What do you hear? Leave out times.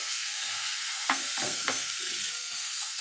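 Ground spice masala sizzling in hot oil in a kadai, with a steady hiss, while a wooden spatula stirs it and knocks against the pan several times.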